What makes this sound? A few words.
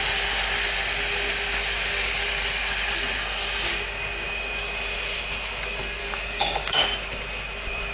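deep frying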